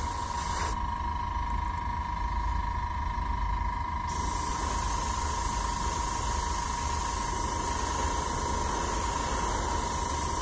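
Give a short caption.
Airbrush, a Sotar 20/20, hissing as it sprays a thin, watery coat of blue acrylic onto a plastic model panel.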